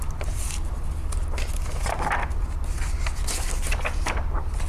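Paper pages of a hardcover picture book rustling on and off as it is opened and turned, loudest about halfway through, over a steady low hum.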